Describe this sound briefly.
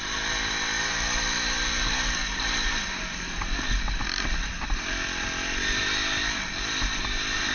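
Dirt bike engine running hard under load, revving up and down as the rider works the throttle over a rough, sandy trail, with clatter from the bike.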